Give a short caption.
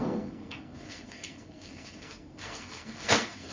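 Kitchen handling noises from items being moved about.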